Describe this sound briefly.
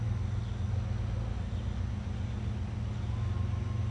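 Diesel locomotive engine of a slow-moving train, a steady low rumble that grows steadily louder as it approaches.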